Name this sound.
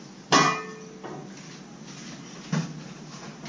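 shovel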